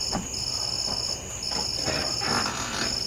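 A chorus of night insects singing: a steady high-pitched hum with a second shrill trill over it that sounds for about a second at a time, with short breaks in between.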